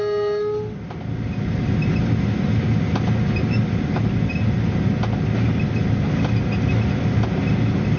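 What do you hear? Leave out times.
Train horn blowing.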